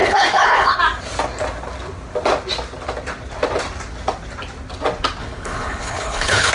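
A voice calling out briefly at the start, then scattered light clicks and knocks in a small room, with a quick cluster of them near the end.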